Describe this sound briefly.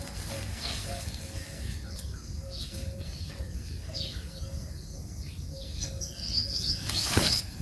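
Small garden birds chirping, with several quick runs of rapid high notes and scattered single chirps, over a steady low rumble.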